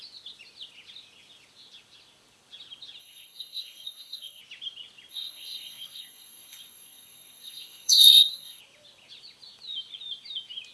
Soundscapes > Nature
Birds at Feeder Montrose Colorado
Recording of birds flying around backyard feeder. Sounds of wings flapping, seeds being eaten, occasional bees. Much chirping. Zoom H4nPro
birds, nature, feeding, birdsong, field-recording, spring